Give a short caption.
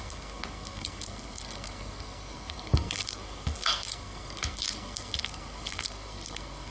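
Cream cheese being beaten by hand in a glass bowl: irregular clicks and taps of the utensil against the glass.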